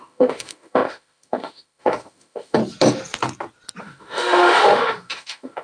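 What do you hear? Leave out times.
Scattered light clicks, taps and knocks of a laptop being handled and typed on at a tabletop.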